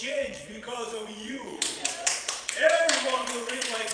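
Spoken stage dialogue. From about halfway through, a quick, irregular run of sharp taps or claps sounds under the voice.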